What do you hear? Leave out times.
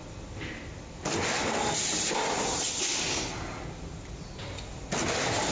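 PP fast-food tray thermoforming machine running its forming cycle.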